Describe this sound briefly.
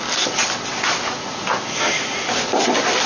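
Carded plastic tackle packages being handled and set down on a wooden table: scattered rustles and light knocks.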